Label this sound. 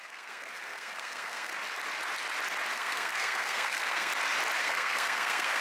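applause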